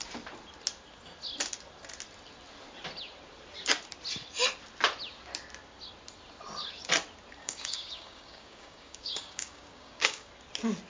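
A plastic ketchup bottle squeezed in short spurts, giving a scatter of brief squirts, clicks and swishes with pauses between them.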